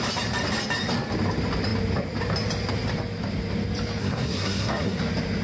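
Excavator-mounted hydraulic breaker hammering its chisel into the ground: a loud, rapid, steady pounding.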